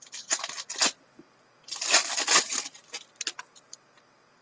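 A pack of hockey trading cards being opened and handled: the wrapper crinkles and cards slide against each other. There are short rustling bursts near the start, a longer louder one about two seconds in, and a few sharp ticks just after it.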